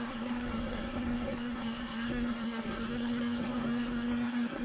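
Electric blower running steadily, forcing air into a charcoal-fired metal-melting furnace: a constant motor hum over a rush of air, with a brief dip about four and a half seconds in.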